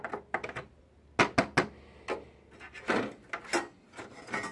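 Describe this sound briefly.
Plastic and sheet-metal parts of a projector being pushed into place by hand, a string of irregular clicks, taps and clacks as the pins are worked toward their holes.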